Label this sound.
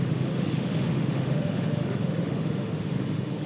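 vehicle engine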